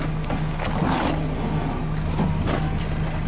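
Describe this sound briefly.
Rear tailgate of a 2000 Honda CR-V being opened by hand.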